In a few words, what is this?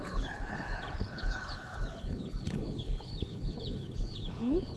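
rooster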